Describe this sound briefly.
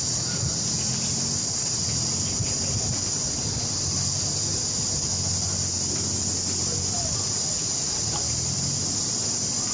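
Steady, high-pitched chorus of insects buzzing without a break.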